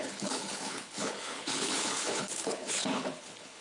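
Plastic wrapping on a box being cut and torn open: a series of short crinkling, ripping bursts, the loudest about three seconds in.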